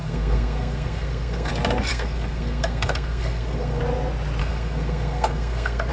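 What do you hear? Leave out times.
Scattered clicks and knocks from handling the opened washing machine's casing and parts, over a steady low hum.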